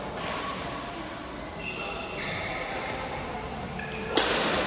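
Badminton doubles rally: shoes squeaking on the court and sharp racket hits on the shuttlecock, the loudest hit about four seconds in.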